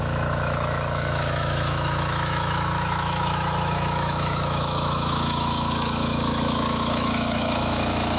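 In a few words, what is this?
power weeder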